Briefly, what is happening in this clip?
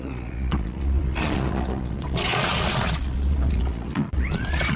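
Water poured from plastic tubs into a plastic trash can, in several splashing pours.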